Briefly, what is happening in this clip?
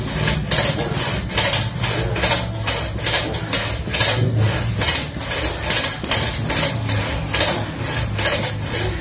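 Home exercise equipment clicking and clattering with metal parts in a quick, even rhythm through repeated strokes, over a low steady hum.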